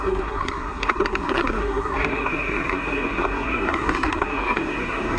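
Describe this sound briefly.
Steady rushing wind noise on the microphone with a low rumble, as when moving outdoors.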